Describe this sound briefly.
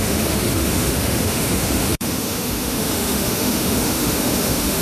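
Loud, steady rush of a waterfall and mountain stream pouring over rocks.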